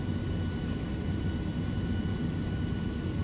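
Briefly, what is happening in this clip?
Boeing 737-700's CFM56-7B jet engines running at taxi power, heard from inside the cabin: a steady low rumble with a thin, even high whine.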